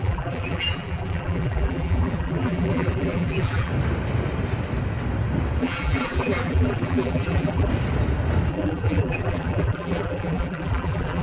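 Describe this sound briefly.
Loaded freight train of heavy flatcars rolling past: a steady rumble and clatter of steel wheels on rail, with several brief high-pitched wheel squeals.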